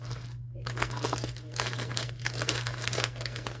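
Plastic packaging crinkling as it is handled. It is soft at first and grows busier and more continuous from about a second in.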